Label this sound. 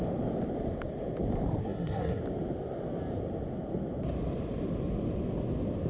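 rapids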